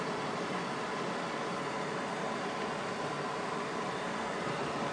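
Steady running noise inside a classic car's cabin: the engine running with an even, fan-like hiss over it.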